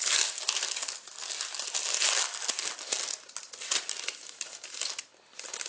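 Wrapper of a 2010-11 Zenith 'Dare to Tear' hockey card being crinkled and torn open by hand, a dense crackling with many small snaps that stops about four and a half seconds in.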